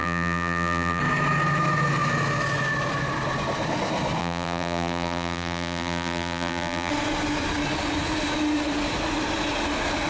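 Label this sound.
train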